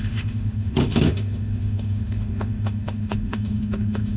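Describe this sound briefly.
Handheld paper punch pressed through a cardstock tag: a few sharp clicks.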